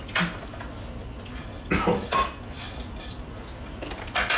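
Cutlery clinking against dishes at a meal table: a few separate clinks, then a quick rattle of several clinks near the end, the loudest of them.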